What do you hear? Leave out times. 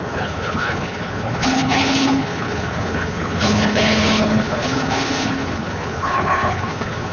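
Car horns honking over a steady low traffic rumble.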